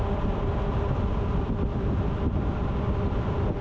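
Side-by-side utility vehicle's engine running steadily as it drives, with a constant drone and heavy rumble of wind and travel noise.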